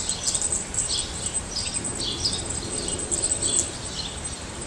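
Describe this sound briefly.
Small birds chirping over and over in short, high calls, over a steady low background rumble.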